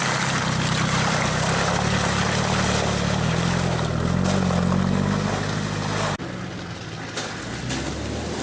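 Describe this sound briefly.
Engines of Toyota Land Cruiser 4x4s driving slowly through mud, revs rising and falling.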